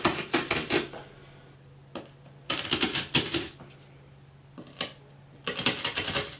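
Three short bursts of rapid clicking and rattling as Sigma makeup brushes are handled, their handles knocking together, and pushed into a styrofoam block.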